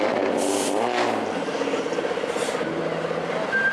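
MAN race truck's diesel engine idling with a steady, even throb, a brief rise and fall in pitch about a second in, and two short hisses, one under a second in and one around two and a half seconds in.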